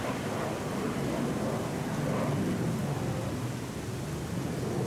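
Learjet 60's twin turbofan engines giving a steady low rumble as the jet climbs away into low cloud.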